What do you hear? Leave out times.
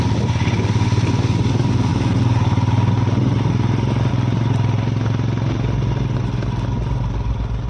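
Motorcycle engine running steadily with a low drone while riding slowly over a rough, broken road, with road and wind noise over it.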